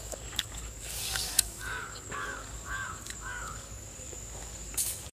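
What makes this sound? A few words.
crow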